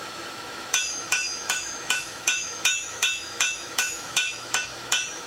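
Hand hammer blows on glowing-hot steel over an anvil, shaping it into a curve. The blows start about a second in and come evenly, about two and a half a second, each with a bright metallic ring.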